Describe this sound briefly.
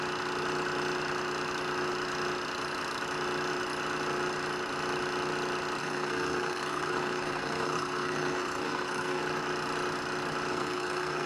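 Milling machine spindle running at 1850 RPM with a homemade dovetail cutter milling a brass part under hand feed.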